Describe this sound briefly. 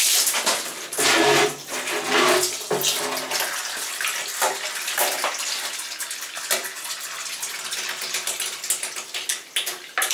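Used engine oil draining out of a car's oil sump into a drain pan.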